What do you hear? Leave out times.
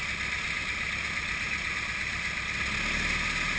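Light aircraft's piston engine running at low power, its propeller turning, heard from inside the open cockpit as a steady rumble with some wind hiss.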